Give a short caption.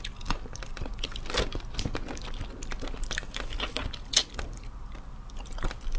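Close-miked eating of small cooked sea snails: a scatter of sharp little clicks and taps as the shells are handled and the meat is picked out with a toothpick, with chewing.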